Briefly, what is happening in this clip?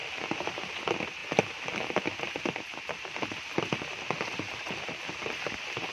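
Steady rain falling on dense tropical foliage and a flooded dirt path: an even hiss with scattered louder drips.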